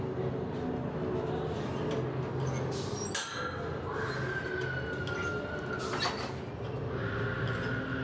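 Steady low mechanical rumble and hum, like running machinery, with a sharp metallic clank about three and a half seconds in and another about six and a half seconds in, and a thin high tone sounding briefly between them.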